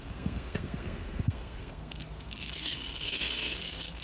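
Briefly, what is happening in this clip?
Tap water running into a metal bowl, rinsing a bunch of Shine Muscat grapes.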